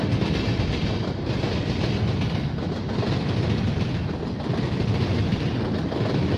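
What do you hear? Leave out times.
Freight train rolling past close by.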